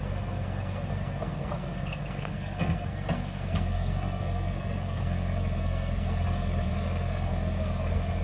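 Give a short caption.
Heavy diesel engine of earthmoving machinery running steadily at an even pitch.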